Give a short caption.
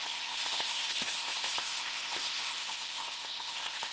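Whole pompano pan-frying in hot oil in a skillet, a steady sizzle, with the light scrape and tap of a wooden spatula pressing and nudging the fish in the pan.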